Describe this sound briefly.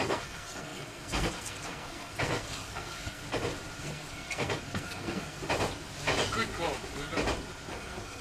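Nagano Electric Railway 1000 series Yukemuri express train running at speed, heard from its front observation seats.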